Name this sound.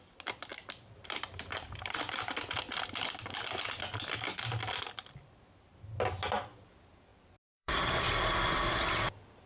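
packet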